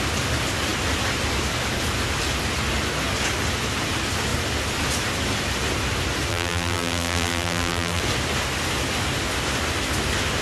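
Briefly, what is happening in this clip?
Steady, even hiss of noise with no distinct events.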